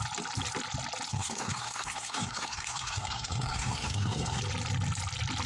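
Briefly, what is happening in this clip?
Egg and brinjal curry bubbling in a pan, a dense crackle of small pops in the thick gravy.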